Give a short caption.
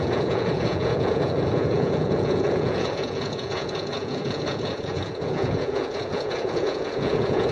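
X2 roller coaster train being hauled up its chain lift hill, the lift chain rattling in a steady, fast clatter.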